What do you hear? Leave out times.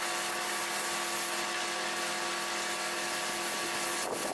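Pressure-pot spray gun hissing steadily as compressed air sprays primer.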